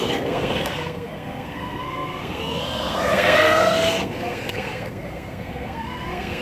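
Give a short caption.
Radio-controlled cars' motors whining in a run of rising sweeps, about five surges, as the cars speed up and pass.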